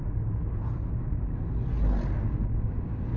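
Steady low rumble of road and engine noise heard inside a car's cabin while it drives along a highway.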